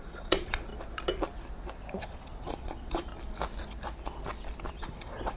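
Wooden chopsticks clicking and tapping against a porcelain rice bowl, with chewing of rice and fried green chillies with fermented black beans: a scattering of small sharp clicks.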